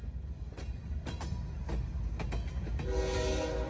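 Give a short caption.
Freight train passing, with a steady low rumble and wheels clicking over rail joints.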